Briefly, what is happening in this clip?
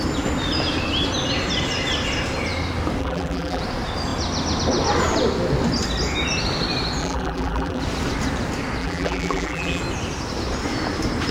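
Small birds chirping and twittering in groups of quick high notes, over a steady background hiss.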